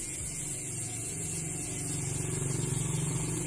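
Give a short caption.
Speedone Soldier rear hub's 6-pawl freehub ratcheting in a fast, continuous buzz as the rear wheel spins freely and coasts.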